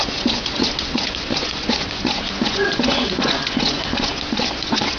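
Two Labradors licking out a small dessert pot together: a quick, irregular run of wet tongue clicks and smacks against the pot, several a second.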